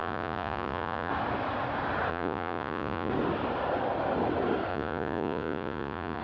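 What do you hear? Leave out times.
Boeing 727-200 freighter's three tail-mounted Pratt & Whitney JT8D turbofans at takeoff power during the takeoff roll, a loud, rough, steady jet noise.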